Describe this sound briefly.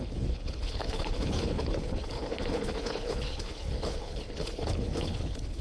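Wind rushing over the camera microphone as a mountain bike descends a loose, rocky trail, with tyres crunching over gravel and the bike rattling and knocking over bumps.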